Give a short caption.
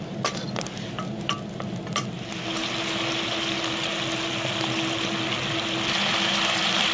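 Diced pork and onion sizzling in a black wok, stirred with a utensil that clicks and scrapes against the pan.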